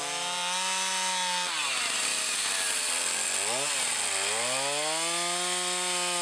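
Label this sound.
chainsaw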